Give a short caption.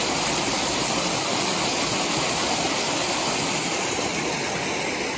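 Shallow river rushing over rocks and small riffles: a steady sound of running water.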